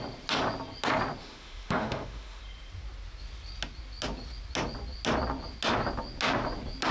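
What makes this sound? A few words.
hammer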